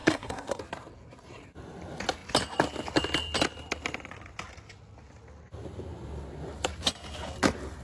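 Skateboard striking and sliding on a low steel rail: a series of sharp clacks, with a bunched run and a brief ringing metal tone about two and a half seconds in, then a few scattered clacks of the board on concrete.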